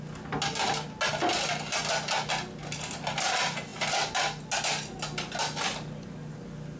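Dishes clattering: plates and pots being handled, a busy run of knocks and clinks from about half a second in until about five and a half seconds in.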